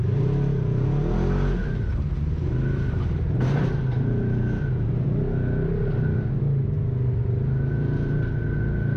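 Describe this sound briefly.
Off-road vehicle engine running on the trail, its pitch rising and falling again and again as it revs.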